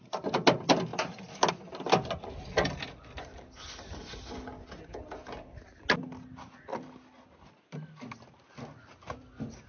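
Irregular mechanical clattering and knocks, thick and loud for the first three seconds, then sparser, with a faint steady hum under them in the middle.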